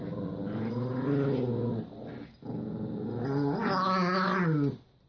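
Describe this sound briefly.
Small dogs play-growling in a tug of war over a toy.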